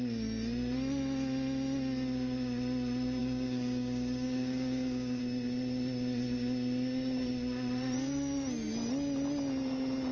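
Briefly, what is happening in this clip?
Electric motors and propellers of a multirotor drone whining steadily in flight, heard through its onboard camera.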